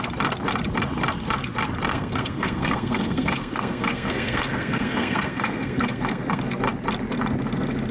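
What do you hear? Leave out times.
Mini excavator's diesel engine running steadily, heard from a distance.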